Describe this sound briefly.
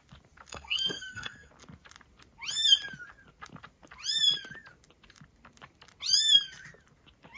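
Baby kittens mewing.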